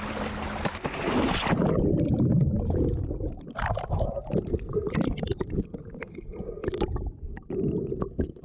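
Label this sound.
underwater swimming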